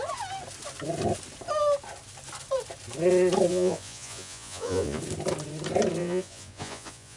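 Young puppies whimpering and squeaking in a series of short, high, wavering calls, some sliding up or down in pitch.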